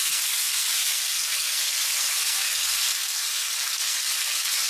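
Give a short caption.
Pieces of pork cartilage sizzling in oil in a nonstick frying pan. The hiss is steady, stepping up and down in level a few times, with a few faint taps.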